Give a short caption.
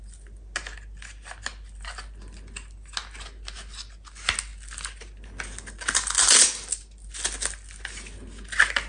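Scattered sharp clicks, snaps and scrapes of a Kydex knife sheath and its webbing carrier being handled.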